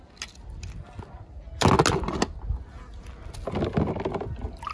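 A quick cluster of sharp clicks and knocks about two seconds in, then a softer scraping rustle a little later.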